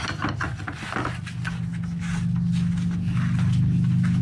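Thin teak strips clicking and clacking against each other and the bench as they are laid out side by side. From about one and a half seconds in, a low steady engine hum comes in and slowly grows louder.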